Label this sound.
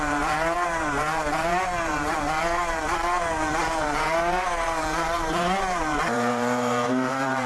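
dirt bike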